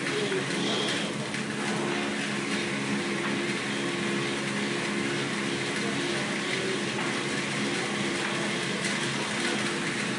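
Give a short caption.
Round-stick woodworking machine running steadily, its cutter head planing square wooden blanks into round shovel and broom handles, with a steady hum under the cutting noise and occasional sharp knocks of wooden sticks.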